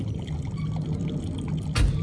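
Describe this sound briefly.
An engine idling with a low, steady rumble under water trickling and lapping, with three sharp knocks.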